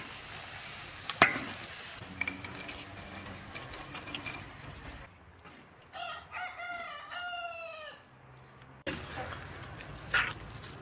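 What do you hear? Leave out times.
Spinach sizzling in a wok over a wood fire, with a few sharp knocks of a wooden spoon against the pan.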